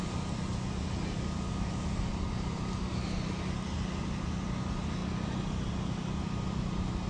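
Steady low hum over a rumbling drone, constant with no distinct events: background machinery or traffic noise.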